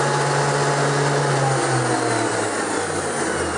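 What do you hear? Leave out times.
Metabo DH330 thickness planer running.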